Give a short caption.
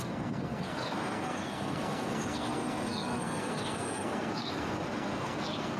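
Steady city street traffic noise.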